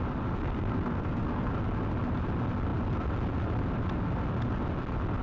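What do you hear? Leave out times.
Steady road noise inside a car cruising on a highway: tyre and engine noise with a faint steady hum.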